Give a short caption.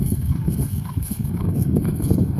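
Hoofbeats of a Polish Arabian horse cantering on grass under a rider, a run of repeated knocks over low rumbling.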